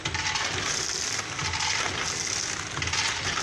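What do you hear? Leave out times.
Vertical form-fill-seal packaging machine with a four-cup volumetric filler running continuously on snack nuts. Hard nuts rattle and clatter in the filler bowl and drop through the machine in a steady, regular cycle.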